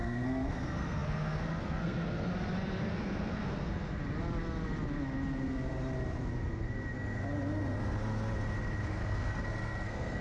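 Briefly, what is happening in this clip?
Racing go-kart engine heard onboard, revving up and down as the kart accelerates and lifts off for corners.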